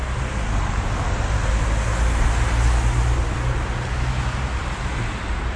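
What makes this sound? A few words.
background noise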